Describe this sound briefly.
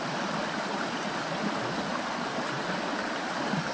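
Shallow, fast-flowing stream rushing and splashing over rocks, a steady sound of running water.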